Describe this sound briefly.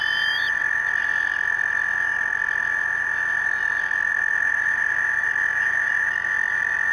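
A chorus of frogs: several long, steady, high trills overlapping, with one voice joining or dropping out now and then.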